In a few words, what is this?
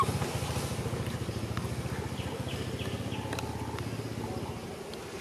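animal call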